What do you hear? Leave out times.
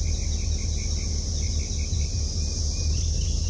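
Steady high-pitched chorus of insects.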